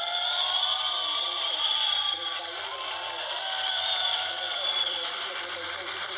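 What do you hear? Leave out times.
An audience of many overlapping voices talking and calling out at once in a hall.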